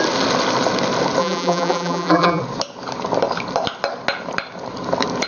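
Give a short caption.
Tomato purée poured into hot oil and mustard seeds in a saucepan.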